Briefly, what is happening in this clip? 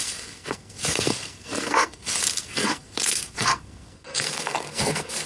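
Thick slime being kneaded and squeezed by hand in a bowl, giving rapid irregular sticky pops and clicks.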